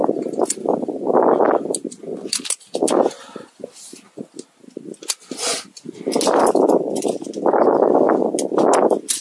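Climbing hardware clinking and clicking with scuffs on rock as a climber moves, over irregular bursts of rushing noise about a second long each.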